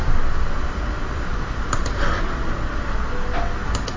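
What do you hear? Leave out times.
Computer mouse clicks: about ten sharp, scattered clicks, some in quick pairs, over a steady hiss.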